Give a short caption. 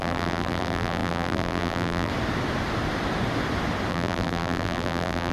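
Mountain stream rushing and splashing down a rocky cascade, a steady rush of white water.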